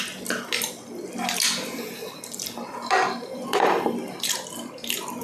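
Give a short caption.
Close-up wet eating sounds: chewing and lip smacks, with fingers and a wooden spoon squelching through soft stewed beef in its sauce, a string of short moist clicks.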